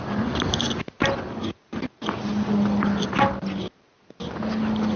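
A tennis ball bouncing once on a hard court and then struck with a racket forehand about half a second later, three times over. Brief dead-silent gaps break it up, and a faint steady hum runs under it.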